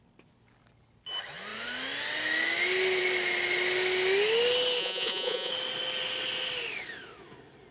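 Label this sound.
ducted fan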